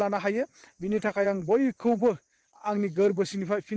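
A man talking steadily in Bodo, in phrases with short pauses. Behind him runs a steady, high-pitched insect trill.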